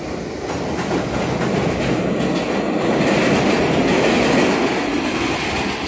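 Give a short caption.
R62A subway train of the 6 line running along an elevated steel structure.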